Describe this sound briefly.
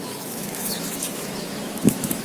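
Outdoor garden ambience.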